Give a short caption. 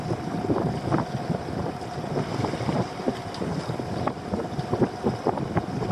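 Water lapping and slapping against the hull of a small drifting boat, with wind buffeting the microphone and frequent small knocks.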